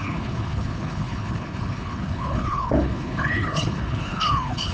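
Kitten meowing twice, each meow falling in pitch, with a short chirp-like call between them. A dull thump about three seconds in, and a few light clicks near the end.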